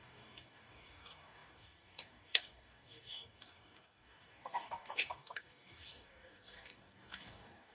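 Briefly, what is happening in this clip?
Sharp taps and clicks of a steel fork cracking an eggshell over a ceramic bowl, clinking the bowl a few times. The taps are scattered.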